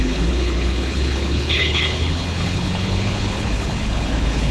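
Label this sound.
road vehicle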